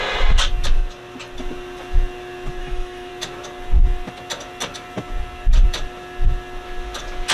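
A run of irregular dull thumps and knocks over a steady electrical-sounding hum, with a short burst of hiss at the start and again near the end.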